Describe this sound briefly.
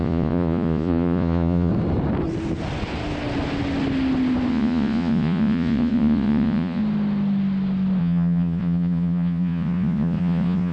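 Honda CBR1000 inline-four engine running under way, with heavy wind rush over the microphone.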